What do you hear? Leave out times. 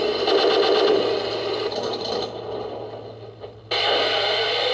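A 1/16 RC Sherman tank's onboard sound unit playing a simulated tank engine through its small, tinny speaker.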